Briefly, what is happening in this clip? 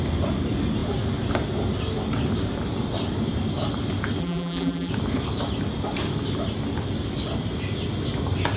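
Metal ladle clinking and scraping against a stainless steel pot of boiling fish soup.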